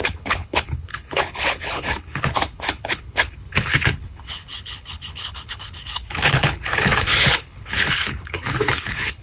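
A distress ink pad rubbed along the edges of a paper playing card in quick short strokes, about four or five a second, with a longer, louder rub about six and a half seconds in.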